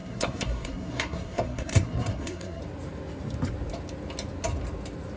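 Ratchet wrench clicking in short, uneven strokes, a few clicks a second, while working on the 21 mm front caliper bracket bolts.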